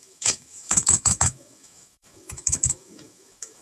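Computer keyboard typing, a few short runs of quick key clicks with pauses between them.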